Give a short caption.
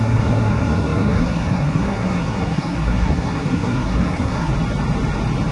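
Volvo XC60's 3.2-litre B6324S4 straight-six petrol engine running steadily, heard from inside the cabin.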